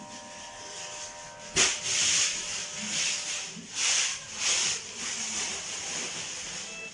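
Automatic blood pressure monitor taking a reading: a steady pump hum that stops about one and a half seconds in, then several short bursts of hiss as the arm cuff lets out air, and three short beeps near the end.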